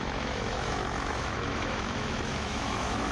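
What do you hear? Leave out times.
Weight-shift trike's engine and pusher propeller running steadily under heavy wind rush.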